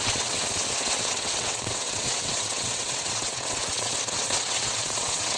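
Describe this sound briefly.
A long string of firecrackers going off in a dense, continuous rapid crackle.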